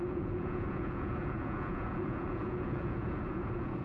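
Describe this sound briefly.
Steady road, tyre and engine noise of a car cruising at highway speed, heard from inside the cabin.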